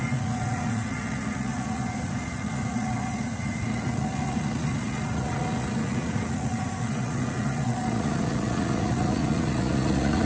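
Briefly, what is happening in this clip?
Chinese-made milling machine running, its spindle turning a cutter through a light facing pass across an aluminium block.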